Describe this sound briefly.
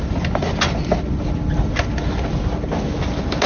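Scattered sharp plastic clicks and snaps as the plastic bottom cover of an Acer Chromebook is pried loose and its clips pop free.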